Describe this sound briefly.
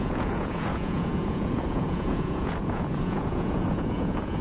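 A Kubota tractor's diesel engine running steadily as it drives along the road, under constant wind noise on the microphone.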